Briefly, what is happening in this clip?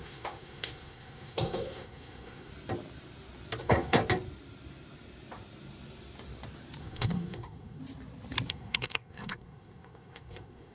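Handling of a small plastic pneumatic filter-regulator and its push-in tube fittings: irregular clicks, taps and knocks of plastic parts.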